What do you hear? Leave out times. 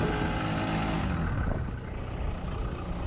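Outboard motor pushing the sailboat under power.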